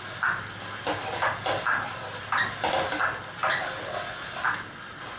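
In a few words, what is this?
cat toy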